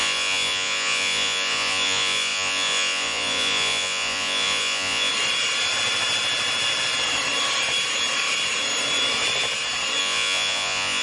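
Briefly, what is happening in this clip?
Electric hand mixer running steadily with a high whine, its beaters churning mashed sweet potato, butter and flour in a bowl.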